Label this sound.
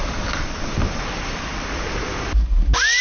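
trim router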